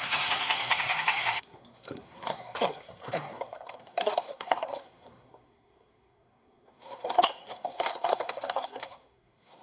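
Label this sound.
plastic toy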